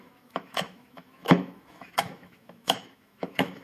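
Slime squeezed and pressed by hand, giving a series of sharp clicking pops, roughly one or two a second; this slime makes a strong sound.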